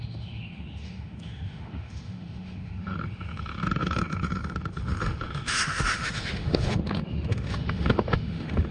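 Steady low rumble of wind on the camera microphone, with scattered rustles and light clicks as a freshly caught fish is handled on the grass. A thin steady tone sounds for about two seconds midway, and a brief loud hiss comes about five and a half seconds in.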